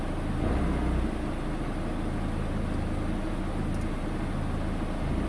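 Peugeot car engine idling steadily, heard from inside the cabin, with the AL4 automatic gearbox in reverse and the handbrake on. There is a slight swell in the hum about half a second in and again near the end.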